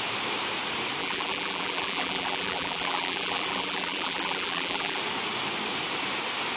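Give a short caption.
Steady rush of a small waterfall pouring through a hole in a rock overhang into a pool, with a steady high hiss riding on top.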